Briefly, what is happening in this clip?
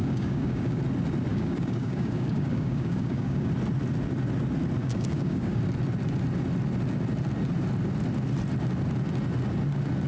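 Steady low rumble of a Boeing 737-800's CFM56 turbofan engines at low power while the airliner taxis, heard from inside the cabin. The level stays even throughout, with no spool-up.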